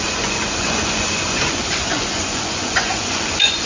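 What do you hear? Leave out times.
Metal parts being worked: scattered sharp metallic knocks and clinks, irregularly spaced, over a steady hiss.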